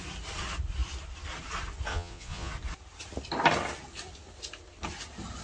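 A cloth rag rubbing and wiping across wooden planks in irregular strokes, the loudest about three and a half seconds in.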